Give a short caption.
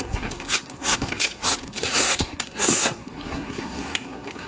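People slurping prawn noodle soup and chewing, a run of wet slurps and mouth noises.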